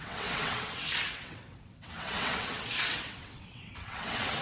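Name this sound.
rug cleaning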